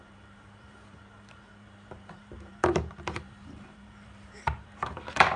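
Several sharp knocks of a mobile phone hitting a wooden bed headboard as a toddler bangs it. They come in two clusters from about two and a half seconds in, and the loudest knock is near the end.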